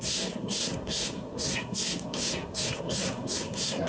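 Sephora makeup setting spray pumped over and over, about three short fine-mist hisses a second.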